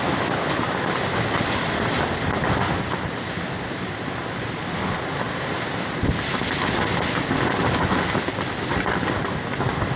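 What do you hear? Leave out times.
Strong gusty wind whipping a large white fabric sheet, which flaps and snaps sharply, with wind rumbling on the microphone.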